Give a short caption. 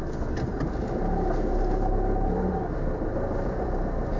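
A car engine idles inside the cabin, a steady low hum.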